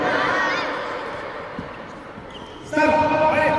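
A group of children shouting and cheering together in an echoing sports hall. The shouting is loud at first, dies down through the middle and rises sharply again about two and a half seconds in.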